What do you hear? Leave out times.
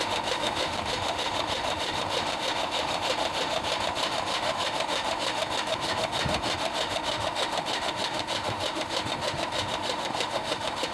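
Electric chaff cutter (fodder chopper) running steadily, its blades chopping green fodder in a rapid, even rhythm over a steady motor hum.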